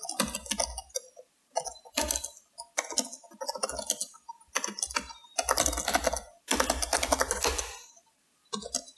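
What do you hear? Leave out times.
Typing on a computer keyboard.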